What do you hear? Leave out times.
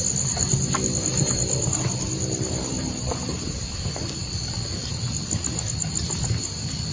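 Crickets chirring steadily in a continuous high-pitched, finely pulsing chorus.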